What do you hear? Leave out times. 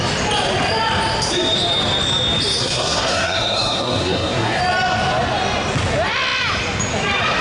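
Basketball game in a large, echoing gym: a basketball bouncing on the hardwood floor, with players' voices calling out.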